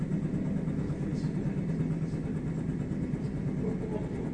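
Steady low drone of a heavy-lift helicopter's engines and rotor, heard at a distance.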